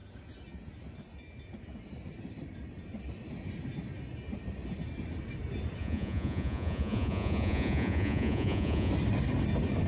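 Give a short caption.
Freight train's tank cars and open hopper cars rolling past on the track.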